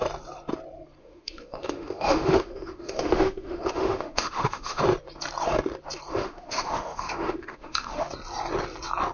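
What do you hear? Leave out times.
Biting and chewing a hard, frost-coated blue ball of food.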